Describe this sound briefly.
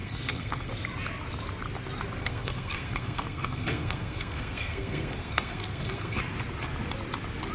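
Fluffy pink plush material rubbed and squeezed by fingers right against the microphone, a dense crackling of many small scratchy clicks over a low rustling rumble.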